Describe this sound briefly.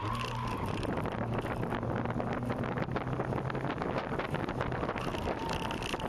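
A 1992 Toyota Camry LE, with a cold-air intake and aftermarket muffler, driven hard through an autocross course, heard from inside the cabin. The engine note rises and falls as the driver accelerates and lifts, and the tires squeal through the turns several times.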